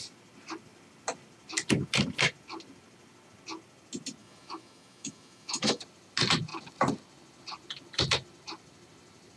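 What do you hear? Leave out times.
Computer keyboard keys and mouse buttons clicking in irregular, scattered bursts.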